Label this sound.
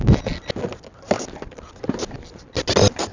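plastic cover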